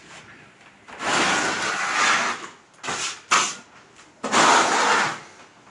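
Hand-held metal scraper dragged across a painted plaster wall in about four rasping strokes, the longest over a second. The wall's blistered paint and plaster is being worked off.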